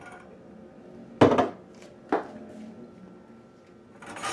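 Kitchenware clattering around a stainless steel saucepan: a loud clunk about one and a half seconds in, a sharper knock about a second later, and a short scrape near the end.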